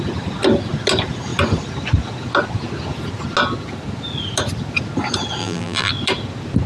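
A dozen or so quiet, sharp metal clicks and ticks at uneven intervals, from a hand tool being turned and reset on the bolts of a motorcycle foot-control bracket as it is tightened.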